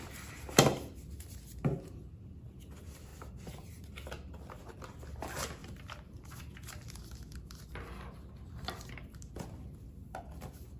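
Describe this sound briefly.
Packaging being handled and unwrapped by hand: crinkling and tearing of the protective wrap around drone batteries and accessories.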